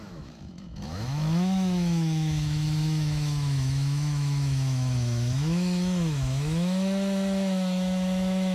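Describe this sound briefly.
Two-stroke chainsaw cutting into the base of a standing tree for felling. The engine pitch sags as the chain bites into the wood and climbs again as it frees, over and over.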